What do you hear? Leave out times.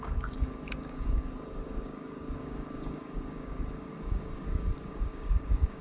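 A steady motor hum with several held pitches, under gusts of wind rumbling on the microphone.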